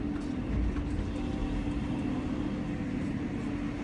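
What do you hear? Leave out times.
Cat 320 excavator's diesel engine running steadily under load, heard from inside the cab, while the boom and bucket dig and dump dirt.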